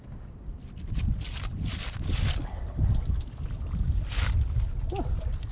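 Wind rumbling on the microphone, with about three short splashy hisses of water running off a wet oyster cage as it is hauled out onto a wooden dock.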